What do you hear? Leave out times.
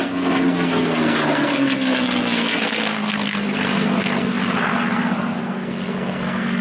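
P-51D Mustang's Packard V-1650-7 Merlin V12 engine droning as the fighter flies past.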